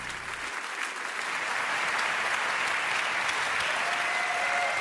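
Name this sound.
audience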